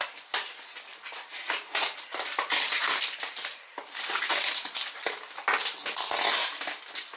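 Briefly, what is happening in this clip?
Gift packaging being handled and opened by hand: paper crinkling and rustling in irregular bursts.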